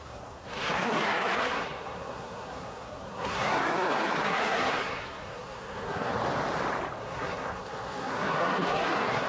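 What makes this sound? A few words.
ocean waves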